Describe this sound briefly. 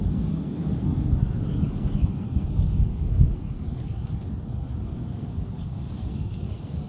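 Wind buffeting the microphone in an uneven low rumble, under a steady high-pitched insect trill.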